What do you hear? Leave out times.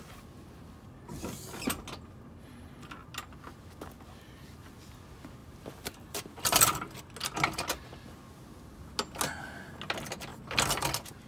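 Scattered metal clicks, clanks and scrapes of a floor jack and hand tools being handled, with several louder clatters.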